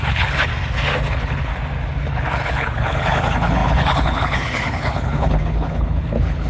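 Ford Bronco's engine running low and steady as the SUV crawls away slowly over sandstone and sand, with grainy tyre noise on the grit strongest in the middle.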